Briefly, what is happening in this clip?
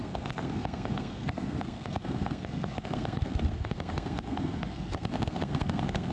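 Aerial fireworks display.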